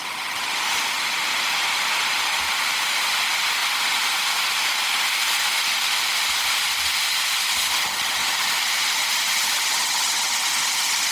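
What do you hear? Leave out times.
Six-foot firework sparkle wheel spinning, its spark-fountain drivers hissing steadily as they throw sparks.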